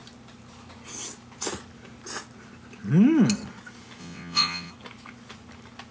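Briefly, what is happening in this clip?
Chewing while eating, with a few clicks and a ringing clink of a spoon against a plate.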